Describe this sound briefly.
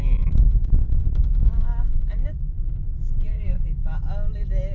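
Steady low rumble of a moving car heard from inside the cabin: tyre and engine noise while driving.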